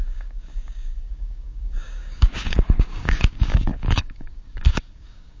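A hand knocking and rubbing against a body-worn action camera, a cluster of sharp knocks and scrapes from about two to four and a half seconds in, over a steady low wind rumble on the microphone.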